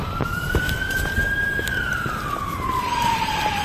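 Emergency vehicle siren in a slow wail, rising for about two seconds and then falling, from a vehicle heading out on a blue-light run. A couple of sharp clicks near the start.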